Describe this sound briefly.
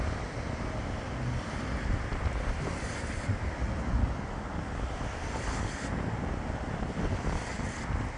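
A Bombardier Flexity 2 tram pulling away and fading into the distance.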